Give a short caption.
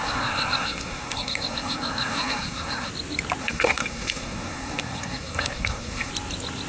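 Field ambience of calling frogs and insects: steady calls throughout.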